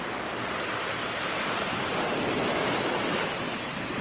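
Small waves washing onto a sandy beach, heard as a steady rush, with some wind on the microphone.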